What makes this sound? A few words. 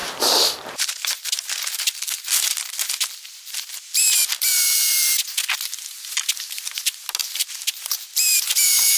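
tarp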